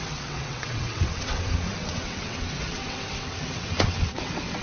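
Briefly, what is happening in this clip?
Chicken pieces frying in a hot pan with oil, a steady sizzle.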